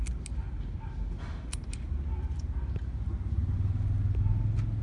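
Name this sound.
scissors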